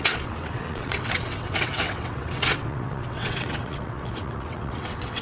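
Paper seed packet rustling and crinkling in the hands as broad bean seeds are fished out of it: a series of short, irregular crackles over a steady low hum.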